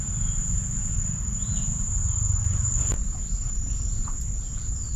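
Insects trilling steadily at one high pitch, over a low rumble, with a few faint short chirps and a click.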